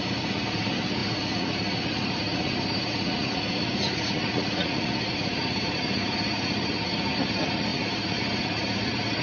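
Front-loading washing machine running: a steady motor hum with a faint regular pulse about twice a second.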